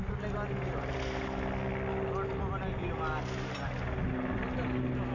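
Mi-17 transport helicopter flying overhead with a helicopter slung beneath it: a steady drone of rotor and engines, with people's voices talking over it now and then.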